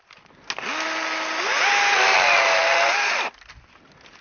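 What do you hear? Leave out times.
DeWalt cordless battery chainsaw making a series of short cuts through bush honeysuckle stems. Its electric motor whine starts and stops about a dozen times, with no idling between cuts, and the pitch dips as the chain bites into the wood.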